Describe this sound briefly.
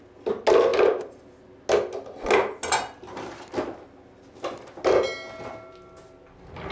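Soft, quick hand-rubbing strokes of a small pad along a wooden handle.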